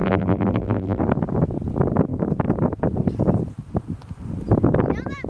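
Wind buffeting a phone's microphone: a loud, gusty rumble that rises and falls, dipping briefly about three to four seconds in.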